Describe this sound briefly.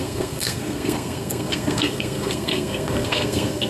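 Close-up chewing of a piece of fried chicken: faint, scattered mouth clicks and soft crunches.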